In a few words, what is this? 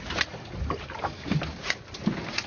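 lobster handling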